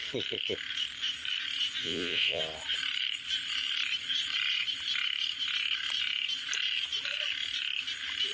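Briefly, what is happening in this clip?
A chorus of frogs calling.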